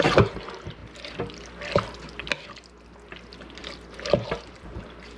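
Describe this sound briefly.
Wooden spoon stirring a wet mix of ground beef and diced tomatoes in a ceramic slow-cooker crock.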